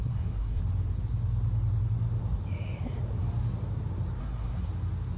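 Field crickets chirping steadily in a night chorus, over a low steady rumble.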